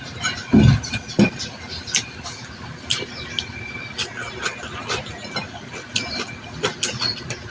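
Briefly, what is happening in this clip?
Small scattered clicks and smacks of a person eating by hand and chewing.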